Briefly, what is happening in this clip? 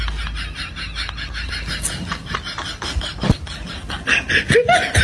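A person laughing: a long run of quick, rhythmic, breathy laughs.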